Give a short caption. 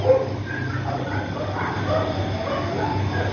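A dog whimpering in many short, high calls over a steady low hum.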